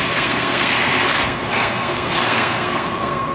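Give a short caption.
Soft fabric rustling in a few brief swells as feet are worked through the foot holes of a large skirt cover, over a steady background hiss with a faint steady tone.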